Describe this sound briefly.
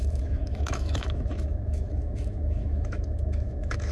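Rolling paper being handled and twisted as a joint is rolled by hand.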